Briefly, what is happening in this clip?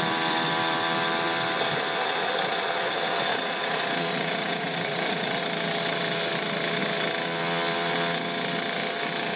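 Small engine of a motorised bicycle running under way.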